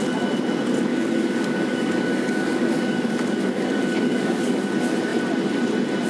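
Boeing 737-700's CFM56-7B turbofan running at low taxi power, heard inside the cabin over the wing: a steady rumble with a thin, constant high whine above it.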